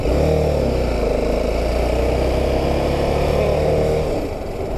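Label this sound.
motorcycle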